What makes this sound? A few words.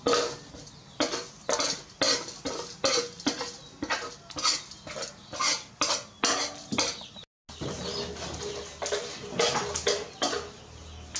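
cooking pot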